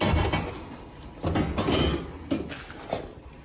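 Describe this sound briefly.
Metal oven rack sliding out and being set down on the gas stove's grates.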